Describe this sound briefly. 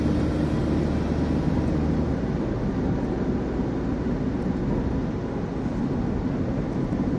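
Low, steady road and engine rumble inside a moving car in city traffic, easing off late on as the car slows in a queue of traffic.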